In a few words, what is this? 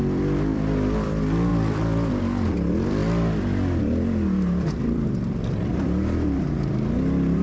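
UTV engine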